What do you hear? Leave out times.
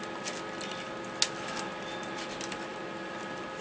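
Scattered light clicks and taps of hands handling a laptop's keyboard top case and metal keyboard plate while a ribbon cable is routed, over a steady faint hum.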